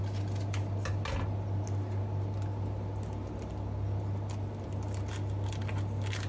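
Scattered light clicks and taps, with one sharper knock about a second in, over a steady low hum.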